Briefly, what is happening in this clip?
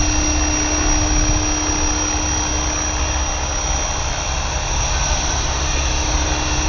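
Align T-Rex 550E electric RC helicopter in flight: the steady high whine of its electric motor and the whir of the main rotor, shifting a little in pitch and loudness as it flies about.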